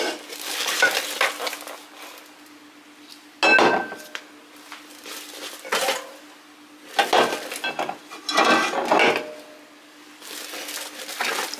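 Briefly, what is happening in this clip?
Shopping being unpacked onto a kitchen counter: a bag rustling, with glass wine bottles and aluminium drink cans set down in a string of irregular clinks and knocks.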